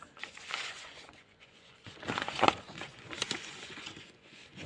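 Paper rustling and handling sounds as a notebook page is turned over and smoothed flat, in several uneven rustles, the loudest a little over two seconds in.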